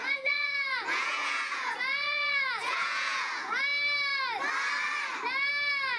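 A class of young children chanting Hindi syllables aloud in unison, led by a pointer on the blackboard. Each drawn-out chanted line rises and falls in pitch, repeating about every second and a half.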